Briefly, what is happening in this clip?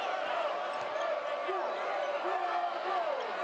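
A basketball being dribbled on a hardwood court, with voices and shouting from the arena crowd and players.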